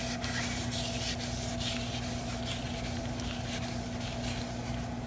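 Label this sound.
hand rubbing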